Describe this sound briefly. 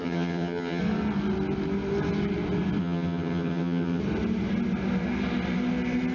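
Dirt-track stock car engines running hard around the oval.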